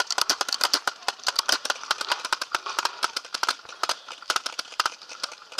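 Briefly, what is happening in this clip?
Paintball markers firing across the field.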